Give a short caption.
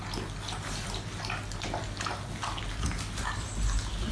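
A litter of St Bernard puppies eating dry kibble from metal bowls: faint, irregular crunching and clicking of many small mouths at the food and bowls.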